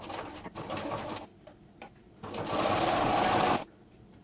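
Bernina sewing machine stitching a seam through knit fabric: a few short, uneven spurts, then a steady run of about a second and a half that stops abruptly about four seconds in.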